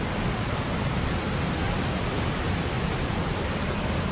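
Steady rush of whitewater cascading over rocks in a mountain creek, an even full roar with no change.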